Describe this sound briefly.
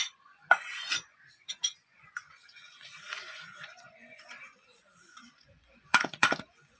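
Steel spoon and wire whisk clinking and scraping in a stainless steel bowl as milk is poured in and beaten into a crumbly biscuit batter.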